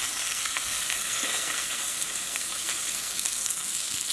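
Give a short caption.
Chicken drumsticks sizzling on a hot iron pan, a dense steady hiss.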